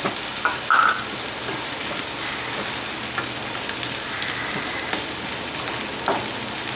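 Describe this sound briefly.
Chopped onion and garlic frying in oil in a nonstick pan with a steady sizzle. A wooden spatula stirs them, scraping and tapping the pan.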